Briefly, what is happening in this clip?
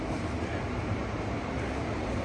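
Yokohama Municipal Subway 3000R train running, heard inside the passenger car: a steady rumble of wheels on rails and car body noise.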